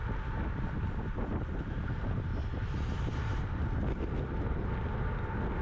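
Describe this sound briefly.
Wind rushing over a bicycle-mounted camera's microphone at racing speed, mixed with tyre and road noise. A steady thin tone runs beneath it throughout.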